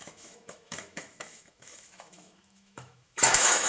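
Light clinks and taps of steel dishes and a spoon, then a loud scrape lasting under a second near the end.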